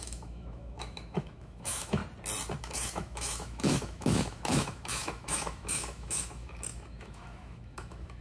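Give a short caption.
Half-inch wrench working the nuts off the seat's mounting fitting.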